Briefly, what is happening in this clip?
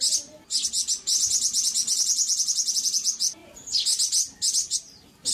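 Flamboyan songbird singing.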